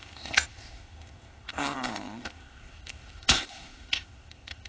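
Scattered sharp clicks and knocks of a Crosman 1377 multi-pump air pistol being handled, with one louder knock about three and a half seconds in.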